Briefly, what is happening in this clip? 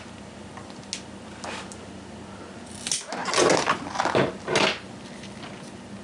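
Scissors snipping through a strip of industrial-strength Velcro to trim it to width.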